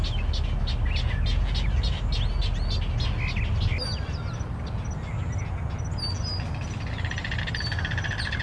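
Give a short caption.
Wetland bird sounds.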